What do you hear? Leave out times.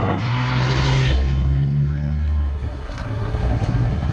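Honda Grom's 125 cc single-cylinder engine running while being ridden, its note rising and falling several times with throttle and gear changes.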